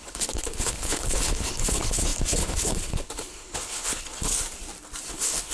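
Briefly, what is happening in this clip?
Cardboard and packing material being handled and rustled as a monitor is worked loose from its box: irregular crinkling, scraping and small knocks.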